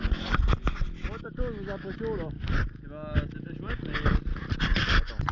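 Indistinct voices talking, with several sharp knocks and scraping about half a second in as the action camera is handled, over low rumbling wind noise on the microphone.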